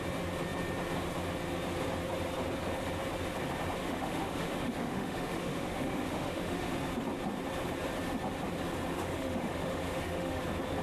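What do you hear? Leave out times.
Running sound heard inside a motor car of a Tokyu 8500 series electric train travelling steadily: a continuous traction-motor hum and wheel-on-rail rumble, with a few sharper rail clicks.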